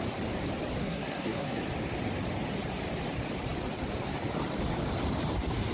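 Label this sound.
ocean waves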